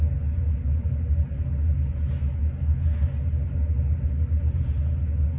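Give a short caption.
Fan running: a steady low rumble with a faint even hum above it.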